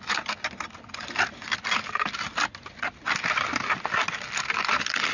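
An old iron horseshoe scraping and knocking against rusted MG machine-gun barrels, with gritty soil scratched and crumbled away by hand. It is a run of short clicks that gives way to dense, uneven scraping after about a second and a half.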